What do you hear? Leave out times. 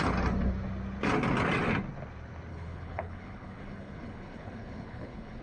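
Land Rover Discovery 3's 2.7-litre TDV6 diesel running as it drives past.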